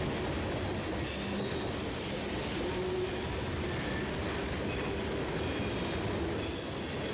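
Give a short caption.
Freight train of covered hoppers and tank cars rolling past: a steady rumble and clatter of steel wheels on the rails.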